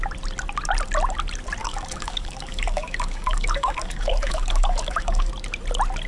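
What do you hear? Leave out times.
Running water trickling and gurgling continuously, a dense stream of small bubbling notes over a low rumble.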